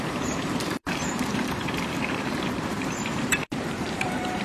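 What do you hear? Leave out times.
Steady sizzling hiss of mushrooms frying in a pan over a wood fire, broken by several abrupt cuts.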